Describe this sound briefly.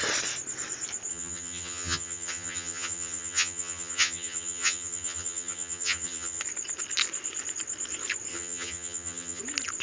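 A steady, rapidly pulsing high chirp like a cricket's, with scattered short clicks and smacks of people eating rice and curry with their fingers.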